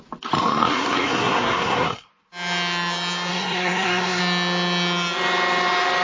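Cordless electric hand planer shaving a chainsaw-milled cedar board. It starts about half a second in with a second and a half of rough cutting noise, stops briefly, then starts again and runs with a steady whine.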